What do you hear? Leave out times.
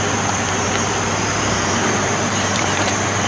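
Steady high trilling of night insects.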